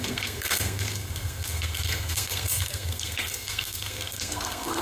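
Small dried fish sizzling in hot oil in a frying pan, with scattered crackles and pops, one louder pop about a second in, as chopsticks stir them. A steady low hum runs underneath.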